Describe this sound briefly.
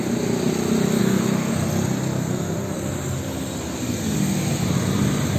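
Road traffic.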